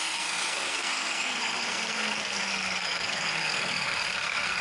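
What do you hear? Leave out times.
Angle grinder with a sanding disc grinding a forged steel knife blade, the disc rasping against the steel.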